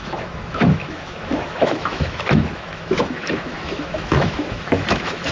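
Small waves slapping irregularly against the hull of a bass boat: a series of sharp water slaps, the loudest about a second in, at two and a half seconds and near four and a half seconds.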